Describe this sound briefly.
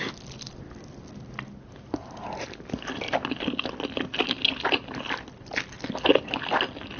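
Close-miked eating sounds of saucy, cheesy Buldak instant noodles with chewy rice cakes: slurping noodles and wet, sticky chewing, with many small mouth clicks.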